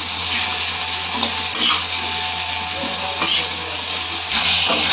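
Masala sizzling steadily in a steel kadai as boiled chickpeas are added, with a metal spoon scraping and clinking against the pan four times.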